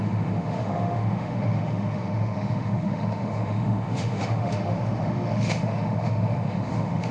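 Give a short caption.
Steady low hum in the background.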